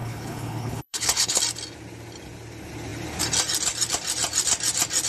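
Rapid, rhythmic metallic rasping from hand-tool work on a Hino 700 truck's ZF gearbox casing as its range cover is being removed. It comes in a short spell and then a longer one from about three and a half seconds in.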